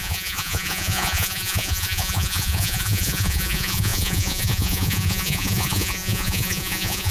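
Water spraying and trickling steadily into a turtle tank from an inlet that a turtle is trying to block; the flow's pressure keeps the water coming past it.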